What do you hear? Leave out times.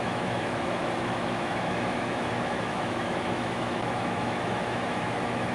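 Industrial compressor running steadily: an even hum over a layer of hiss.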